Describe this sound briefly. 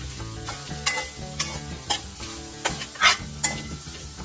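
Spatula scraping and knocking against a wok in quick, irregular strokes, stir-frying ground pork with freshly added diced carrot, potato and onion, over the sizzle of the frying.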